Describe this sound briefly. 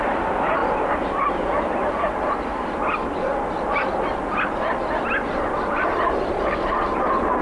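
Birds calling repeatedly in short honking notes over the steady rumble of a distant jet aircraft.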